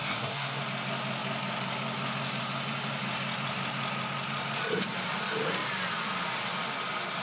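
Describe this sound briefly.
Chevrolet 350 cubic-inch Fast Burn 385 hp small-block crate V8 idling steadily through an open exhaust with ceramic-coated shorty headers.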